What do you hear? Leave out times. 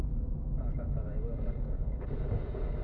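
Steady low rumble of a car's engine and tyres heard from inside the cabin while driving, with voices talking over it at times.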